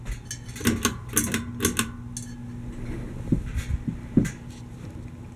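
Seagull Lighting Main Street ceiling fan running with a low, steady hum, over which come a quick run of sharp clinks and taps about half a second in and a few more near the end.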